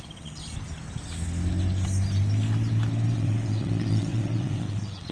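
A motor vehicle engine running with a low, steady hum. It grows louder about one and a half seconds in and drops away near the end.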